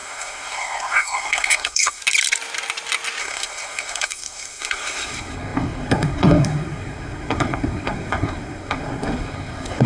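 Small clicks and taps of hand tools and components on a circuit board during soldering work, loudest as a quick cluster of sharp clicks about one and a half to two and a half seconds in. In the second half, the board being handled and shifted, with light knocks and rubbing.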